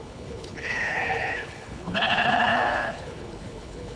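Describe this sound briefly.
Zwartbles sheep bleating: a run of four or five quavering bleats with short pauses between them.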